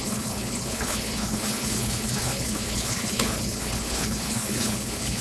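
Okra cooking in a thick yogurt masala gravy in a nonstick pan, sizzling steadily on a low flame while a spatula stirs and scrapes through it several times.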